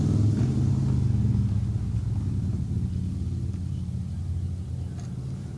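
Steady low mechanical hum made of several even pitched tones, like a motor or engine running, slowly getting a little quieter.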